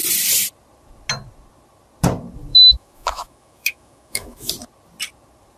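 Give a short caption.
Close-miked handling sounds from cleaning out a lipstick: a craft knife scraping red lipstick off a tissue, and tweezers scraping and clicking inside an empty plastic lipstick tube.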